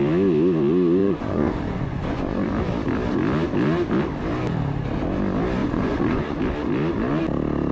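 A 2023 Yamaha YZ450F's single-cylinder four-stroke engine on its stock exhaust, being ridden. The engine note rises and falls quickly with the throttle, dips briefly about a second in, then keeps rising and falling through the corners.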